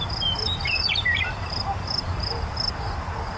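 Meadow ambience of crickets chirping in a steady repeating pattern, about two chirps a second, with a brief twitter of bird chirps about half a second in, over a low steady hum.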